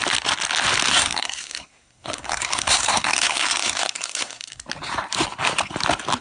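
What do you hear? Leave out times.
Rustling and crinkling from handling a fabric first-aid bag and the packaged items inside it, in several long stretches with short pauses between them.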